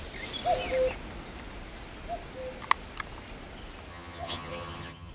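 A common cuckoo calling 'cuck-oo', a higher note then a lower one, three times about every one and a half to two seconds, with small birds chirping faintly early on. A single sharp click, the loudest sound, comes about three seconds in, and there is a brief rustle near the end.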